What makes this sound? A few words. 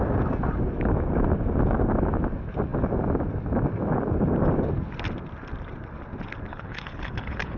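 wind noise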